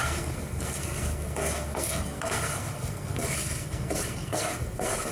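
Spatula stirring raw banana slices and gram flour in a frying pan, with repeated scraping strokes against the pan over a light sizzle of frying.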